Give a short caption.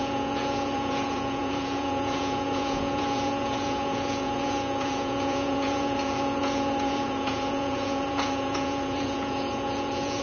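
Steady hum of industrial plant machinery, several constant tones held without change.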